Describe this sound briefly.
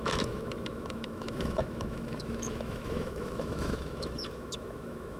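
Scattered sharp taps and knocks, about a dozen, as great tits land, hop and peck at a perch on the window glass.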